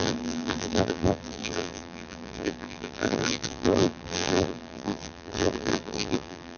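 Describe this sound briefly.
Kitchen knife cutting and scraping a fish on a cutting board: irregular runs of scratchy scrapes and small clicks, stopping and starting.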